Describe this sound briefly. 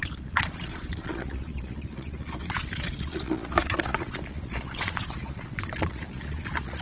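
Feet wading and hands working in shallow muddy paddy water: irregular small splashes and sloshes, with a few sharper splashes.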